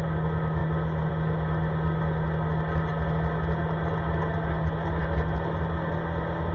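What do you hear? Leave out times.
CFMOTO ATV engine running steadily as the quad drives at an even speed, a constant drone that holds one pitch with no change in revs.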